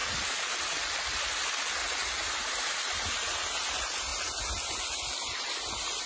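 Small waterfall spilling over rocks: a steady rush of falling water.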